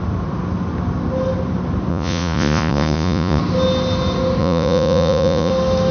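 Automatic tunnel car wash machinery heard from inside a car: a steady hum, with a rush of spray and a few sharp knocks about two and a half seconds in, then a steady whine.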